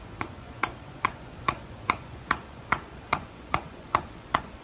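Wooden garden stake being knocked into the soil, struck on its top with a small hand-held block: a steady run of sharp knocks, about two and a half a second, growing louder over the first couple of seconds.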